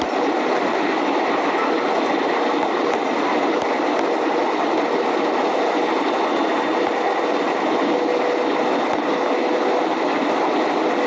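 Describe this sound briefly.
Steady cabin noise of a jet airliner on approach with its flaps extended: engine and airflow rushing, with a steady droning tone underneath and a few faint clicks.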